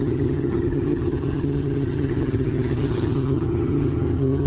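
Yamaha YZF-R6's inline-four engine slowing on a closed throttle, its note choppy and uneven. About three and a half seconds in it smooths out and climbs slightly as the throttle opens again.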